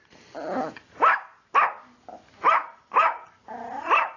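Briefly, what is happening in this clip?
A pinscher barking in a rapid, agitated run of short sharp barks, mixed with longer wavering growl-barks.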